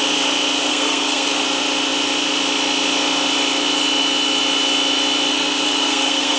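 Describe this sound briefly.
Snap-On 1650 PSI electric pressure washer running steadily under load, a constant motor-and-pump hum with a hiss over it, never letting up.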